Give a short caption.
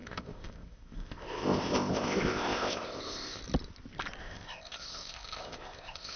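River water splashing and sloshing in irregular surges while a hooked king salmon is being fought.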